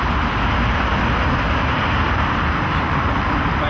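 Steady outdoor background noise, a low rumble with indistinct voices of a group of people.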